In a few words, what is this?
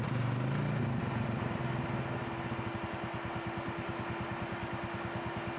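engine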